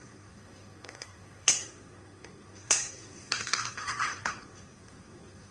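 Small flush-cut snippers clipping through-hole component leads close to the circuit board: two sharp snips about a second apart, then a quick run of small crackling clicks.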